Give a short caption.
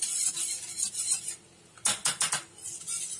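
Wire whisk beating against the sides and bottom of an aluminium pot, a rapid, steady clinking and scraping as custard powder is whisked into a mango drink.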